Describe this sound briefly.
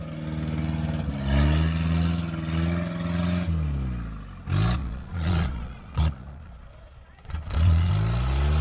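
Engine of a tracked rice carrier loaded with rice bags, revving up and down again and again as it churns through deep mud.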